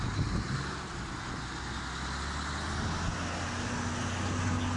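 Mercedes-Benz Actros 2544 truck's diesel engine running with a steady low drone; a higher tone joins in about three seconds in.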